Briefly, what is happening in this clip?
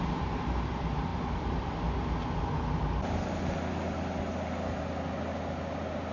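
Rimac Nevera electric hypercar on the drag strip.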